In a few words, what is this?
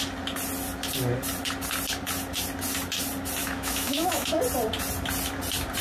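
spray can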